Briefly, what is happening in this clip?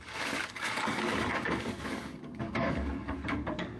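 Groceries being unpacked and put away in a kitchen: bags rustling and items set down with irregular knocks and clatter.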